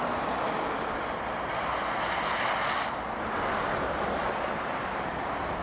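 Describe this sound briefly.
Motorway traffic: heavy lorries and cars passing at speed, a continuous rush of tyre and engine noise that swells and eases as each vehicle goes by.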